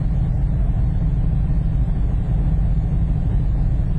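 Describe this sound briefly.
Steady, loud low rumble of a large ferry's engines heard from the open deck at sea.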